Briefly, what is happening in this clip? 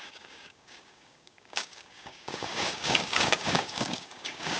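Rustling and handling of a canvas backpack and gear as rope and items are stuffed in and strapped on.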